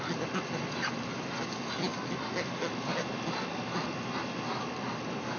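A mixed flock of American white ibises and Muscovy ducks foraging close by, giving short, irregular calls at scattered moments over a steady outdoor background.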